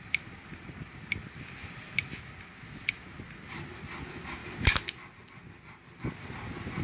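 Bolt of a Winchester Model 1904 single-shot .22 rifle worked by hand to test its repaired ejector: light metallic clicks about once a second, then a louder double click about four and a half seconds in. Near the end, a sliding metal-on-metal noise ends in another click.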